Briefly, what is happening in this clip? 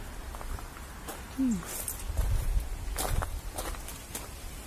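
Pruning shears cutting persimmon stems: a scatter of sharp clicks among rustling leaves, with a few low thumps.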